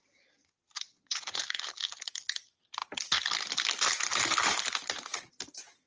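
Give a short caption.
Foil wrapper of an Upper Deck Series 2 retail hockey card pack crinkling and tearing as it is ripped open, in two long stretches of crackling rustle.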